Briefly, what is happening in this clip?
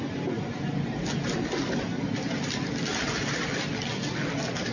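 Crinkling plastic salad bag as loose spinach and mixed greens are shaken out of it into a plastic storage container.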